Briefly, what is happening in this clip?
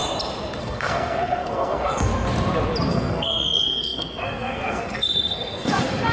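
Basketball game in an echoing sports hall: the ball bouncing on the hardwood floor, with players' voices calling out and short high squeaks from sneakers.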